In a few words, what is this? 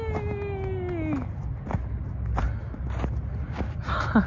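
child voice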